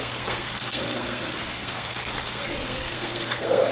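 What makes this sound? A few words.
howler monkey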